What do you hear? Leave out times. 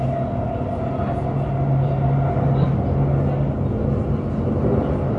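Electric commuter train running at speed, heard from inside the carriage: a steady hum from the motors and wheels on the rails, with tones that drift a little in pitch as the train's speed changes.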